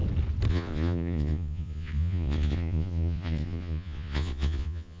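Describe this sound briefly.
Mountain bike riding over a dirt singletrack: wind rushing over the camera's microphone and knobby tyres rumbling on dirt and dry leaves, with frequent sharp clicks and rattles.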